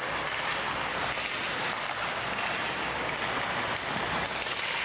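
Steady wash of ice hockey game noise in an indoor rink during play: skates on the ice and crowd murmur blended into an even din, with a few faint clicks.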